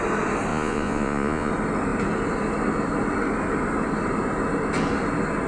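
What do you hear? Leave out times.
Steady hum and noise inside the cabin of a Trolza-5275.05 Optima trolleybus, standing or creeping in traffic.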